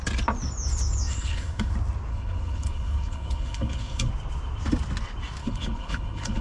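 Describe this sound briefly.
Cut wooden poles knocking and clattering against each other and the log supports as they are laid across a bed frame, in scattered single knocks.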